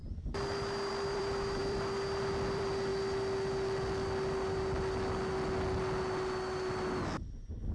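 A 70 mm 12-blade electric ducted fan with a 2600KV brushless motor running at steady high power, heard from a camera on board the flying model: a constant whine under heavy rushing wind noise. The loud part starts abruptly about half a second in and stops abruptly near the end; around it the fan is heard only faintly, as a thin high whine.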